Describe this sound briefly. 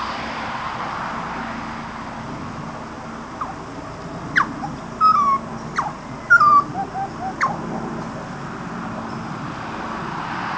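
Juvenile grey butcherbirds calling.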